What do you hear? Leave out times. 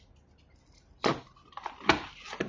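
Hands handling a small cardboard box and the plastic packaging inside it.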